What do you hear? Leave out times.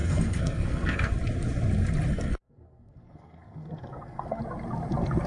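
A scuba diver breathing through an open-circuit regulator underwater.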